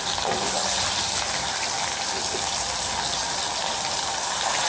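Fish pieces frying in hot oil in a wok: a steady sizzling hiss, with one light knock about half a second in.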